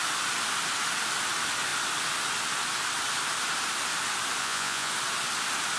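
Very heavy rain: a steady, even hiss of a downpour falling on roofs and on a paved yard covered in standing water.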